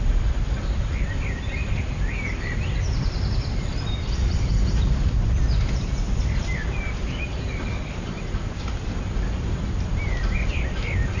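Steady low background rumble with scattered short high chirps in small groups, three times.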